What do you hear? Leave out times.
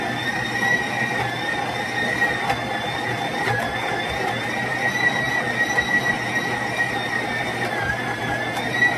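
Stand mixer motor spinning up and running a metal grain-mill attachment at full speed, grinding dry mesquite pods into flour. The motor gives a steady high whine over the grinding.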